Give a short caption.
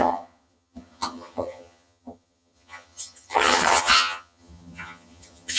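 Food and aluminium foil being handled.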